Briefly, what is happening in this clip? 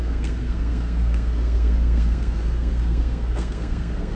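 City street noise: a steady low rumble of traffic.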